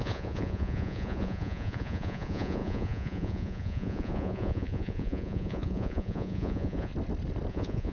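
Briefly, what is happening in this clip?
Wind buffeting the camera microphone as a loaded mountain bike descends rough dirt singletrack, with tyre noise and many small clicks and rattles from the bike and its bags.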